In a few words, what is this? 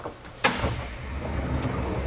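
train door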